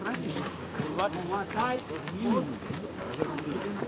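Footballers running through a warm-up drill on grass, with scattered footfalls and voices calling out across the pitch, including a few short calls in the middle.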